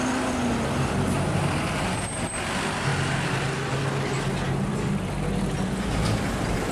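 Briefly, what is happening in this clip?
Street traffic: engines of a city bus, trucks, cars and a motorcycle running and passing in a steady mix, with a few brief clicks.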